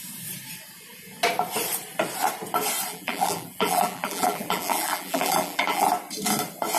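Mustard seeds spluttering in hot oil in a frying pan, the tempering for a dal: quiet at first, then many sharp, irregular pops starting about a second in.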